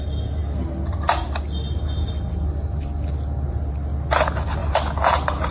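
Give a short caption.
Sharp clicks of a metal nail nipper closing.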